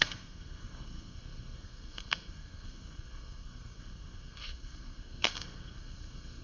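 Hard plastic trading-card holders clicking as they are handled and set down on a wooden table: about six sharp clicks, some in quick pairs, over a steady low background hum.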